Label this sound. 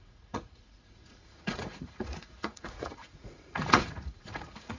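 footsteps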